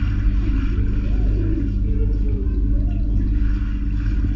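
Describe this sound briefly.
Pool water heard through an underwater camera: a steady low hum under muffled sloshing and splashing as a dog paddles through the water.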